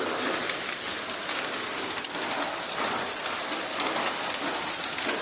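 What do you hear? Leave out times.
Hail falling on a paved rooftop: a steady, dense patter like heavy rain, studded with sharp clicks of individual hailstones striking.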